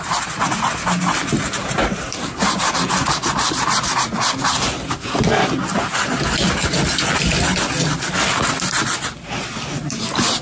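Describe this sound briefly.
Paintbrush bristles scrubbing back and forth over watercolour paper, a faint rapid scratchy swishing of many short strokes, as a heavy patch of blue watercolour is spread out with water. A few louder knocks.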